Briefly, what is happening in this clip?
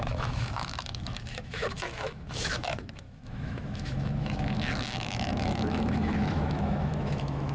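Cured Plasti Dip being scraped and peeled off a pickup truck's brake-light lens and trim edges: a long run of irregular crackling scrapes as the blade drags and the rubbery film tears away.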